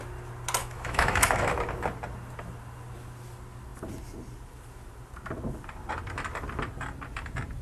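Latch clicks and a door opening, about half a second in, followed by a run of small clicks and knocks over a steady low hum.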